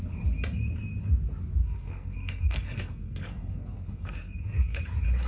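Husky puppy chewing and gnawing a rubber flip-flop, with irregular clicks and knocks as the sandal is mouthed and tossed on the tile floor. The metal clip on its harness jingles.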